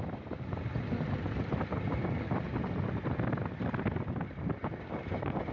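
Heavy wind buffeting the microphone while riding on a motorbike, with the motorcycle's engine running underneath. The rumble is loud and steady with a constant flutter.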